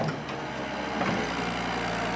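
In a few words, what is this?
skid steer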